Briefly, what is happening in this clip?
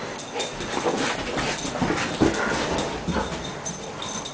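A dog at play with a toy, with scuffling and frequent sharp clicks and knocks.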